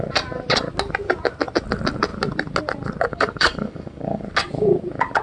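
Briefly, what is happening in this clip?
Domestic cat purring while being petted.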